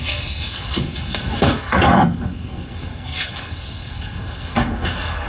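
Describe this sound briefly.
Steel coil springs for a VW T4 knocking together and against their stand as they are lifted and turned by hand.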